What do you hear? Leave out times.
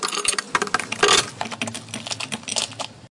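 Hands kneading and squishing a crumbly, airy textured slime, making a dense run of crackling, popping snaps.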